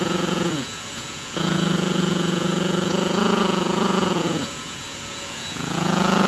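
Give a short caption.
Yorkshire terrier puppy growling in play while tugging on a plush toy.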